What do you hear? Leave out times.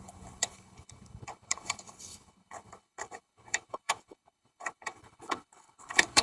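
Plastic wiring-harness connectors under the dashboard clicking and rattling as fingers handle them and plug them back in.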